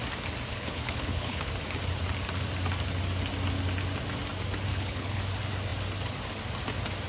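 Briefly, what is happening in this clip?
Heavy rain falling steadily on pavement and foliage.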